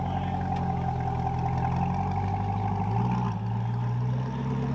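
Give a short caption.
C8 Corvette's V8 idling, heard close at the exhaust, with the idle pitch shifting slightly a couple of times.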